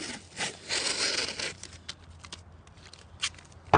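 Blue painter's tape being pulled off its roll with a ripping peel, in a few pulls over the first two seconds, followed by a few light clicks and a sharp thump near the end.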